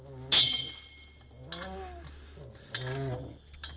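A man's voice making short hesitant sounds between phrases, with a sharp ringing clink about half a second in over a steady low rumble.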